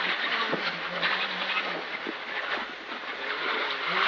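Rally car on a gravel stage heard from inside the cabin: engine and tyre noise with stones clicking and rattling against the underbody. The car is slowing for a tight corner, easing off around the middle while being shifted down from fourth.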